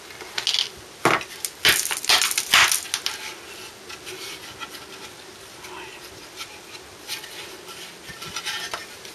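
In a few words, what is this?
metal tools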